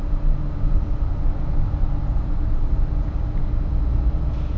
place revisited, no visitiors or service today, but an air conditioner or a similar device is humming. room tone and ambience, seems the wind outside moves things inside, not sure
(SD702, MKH8020 AB60)
12 September, 14:25